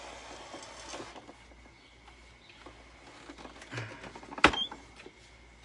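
Something being pried apart with a hand tool during demolition: scraping at first, then a dull knock and a sharp crack about two-thirds of the way in.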